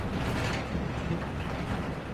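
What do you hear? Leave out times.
City bus interior with the engine running steadily.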